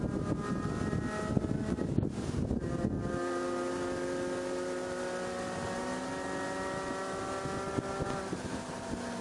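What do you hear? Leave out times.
2006 Mini Cooper S JCW's supercharged four-cylinder engine, heard from inside the cabin, running hard at high revs with its pitch slowly climbing.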